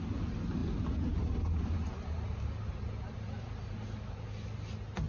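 A motorcycle seat in its vinyl cover being handled on a wooden workbench, with one sharp knock near the end, over a steady low hum.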